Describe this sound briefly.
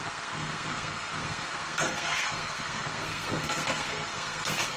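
Lokma dough balls frying in hot oil in a pan, a steady sizzle.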